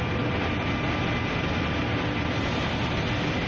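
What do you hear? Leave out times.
Running induction heat-treatment line for steel bars: steady machine noise with a constant high whine and lower hum.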